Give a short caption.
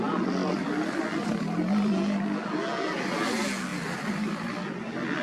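Motocross bikes racing on a dirt track, engines revving.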